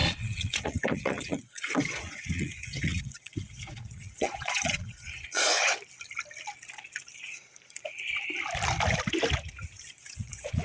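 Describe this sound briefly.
Water splashing and trickling in irregular bursts.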